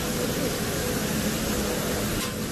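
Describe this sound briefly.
Fried rice sizzling on a hot teppanyaki griddle, with a metal spatula scraping and clicking against the steel flat-top.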